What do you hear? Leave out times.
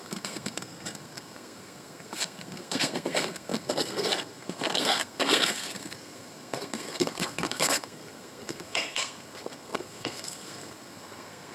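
A folded sheet of paper being handled and crinkled between the fingers: irregular crackles and rustles.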